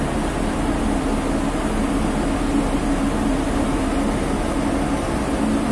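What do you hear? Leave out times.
Ship's machinery running with a steady, unbroken low drone and hum.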